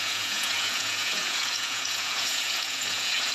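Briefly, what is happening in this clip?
Mutton curry sizzling steadily in a steel pot while it is stirred with a wooden spatula, with a few short knocks of the spatula against the pot. The curry is in its final cooking-down stage, its liquid drying off so the ghee separates.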